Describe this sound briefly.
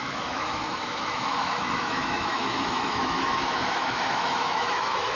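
Handheld hair dryer blowing steadily on a wet dog's coat.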